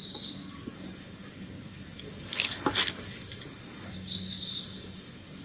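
Outdoor ambience with two short, high buzzy calls about four seconds apart, and a brief scratchy rustle near the middle that is the loudest moment.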